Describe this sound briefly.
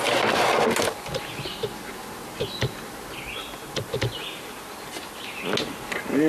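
A trolling rod and line-counter reel being handled: scattered clicks and knocks.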